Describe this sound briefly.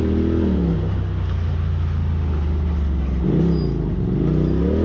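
Polaris RZR Turbo side-by-side's engine pulling up a dirt trail, heard from the driver's seat, its revs rising and falling with the throttle.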